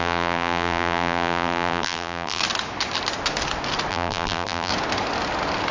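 Steady city street noise, with a rapid, irregular run of sharp clacks starting about one and a half seconds in that gradually thins out.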